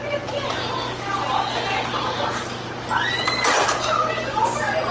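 A ladle clanks sharply once against the cooking pot about three and a half seconds in, over faint talk and a steady low hum.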